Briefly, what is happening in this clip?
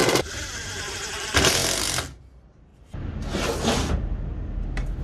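A cordless power driver running in several bursts, a fast rattling buzz as it drives screws into a steel bracket on a wooden base.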